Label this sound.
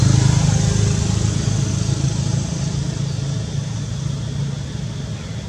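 vehicle engine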